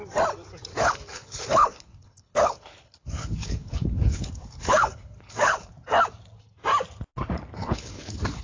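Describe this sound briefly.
Dogs barking during rough play-wrestling: short, sharp barks in two runs of several each, with a pause between them.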